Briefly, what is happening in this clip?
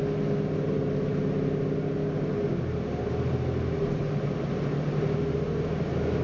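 Cabin sound of a 2010 New Flyer D40LFR transit bus under way, its Cummins ISL diesel engine and Allison six-speed automatic driving.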